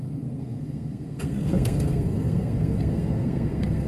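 Chevrolet Tavera's engine starting about one and a half seconds in: a brief crank with two sharp clicks, then a steady idle.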